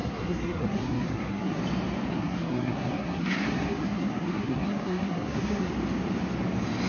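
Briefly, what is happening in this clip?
Steady low mechanical hum, like a ventilation unit running in a sports hall, at an even level throughout.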